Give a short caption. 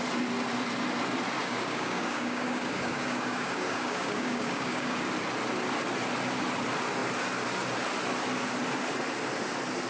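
Boat engine running steadily, a constant hum under a loud, even rush of water.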